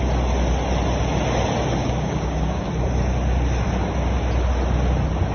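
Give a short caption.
Wind buffeting the microphone and choppy sea water splashing by the boat's side, over a steady low drone from the boat's engine.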